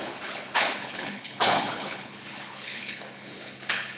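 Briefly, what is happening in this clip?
Objects being knocked and set down on a tabletop: four sharp knocks and clacks.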